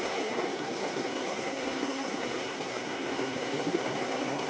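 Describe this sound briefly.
Car's engine and road noise picked up inside the cabin by a dashboard camera, sped up with the time-lapse footage into a steady high whine.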